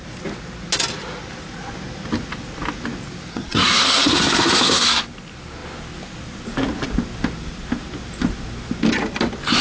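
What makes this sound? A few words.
cordless drill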